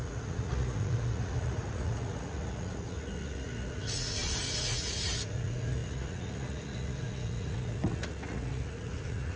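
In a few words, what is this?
spray can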